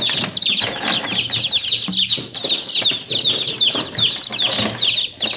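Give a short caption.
Many newly hatched chicks peeping continuously: a dense stream of high, rapid, overlapping cheeps that each slide downward. Occasional light knocks and rustles sound beneath them.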